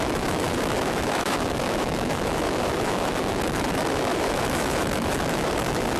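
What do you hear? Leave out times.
Steady loud rush of wind and electric motor and propeller noise picked up by the onboard microphone of an FPV model plane flying at full throttle.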